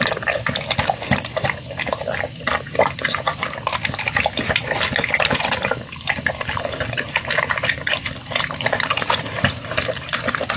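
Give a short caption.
Dog eating wet, chunky chicken noodle soup from a plastic container.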